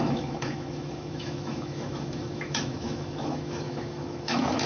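Metal spatula clicking and scraping against a kadhai as battered aubergine fritters are lifted out of hot frying oil, over a faint steady hum. One sharp click comes midway, and a louder scrape near the end.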